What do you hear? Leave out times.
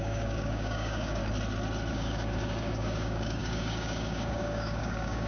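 Belarus 510 tractor's diesel engine running steadily with a strong low hum as it pulls a potato planter through the soil.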